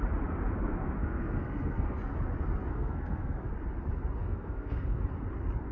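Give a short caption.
Jet engines of a four-engined widebody airliner climbing out after takeoff: a deep, rumbling roar that slowly fades as the aircraft moves away, with wind buffeting the microphone.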